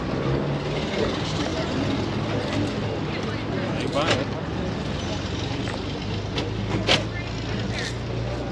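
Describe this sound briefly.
People talking at a distance, with no clear words, over a low steady hum of a vehicle engine running.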